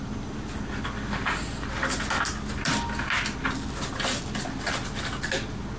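Cat clawing and pawing at a carpeted scratcher: an irregular scatter of faint scratches and clicks, starting about a second in and stopping shortly before the end.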